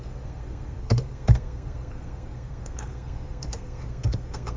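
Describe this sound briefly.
Computer keyboard being typed on in irregular runs of faint keystrokes, a few struck louder than the rest, over a steady low hum.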